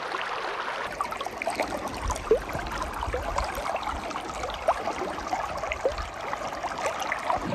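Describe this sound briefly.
Stream water running steadily, a continuous rushing and trickling with many small splashes.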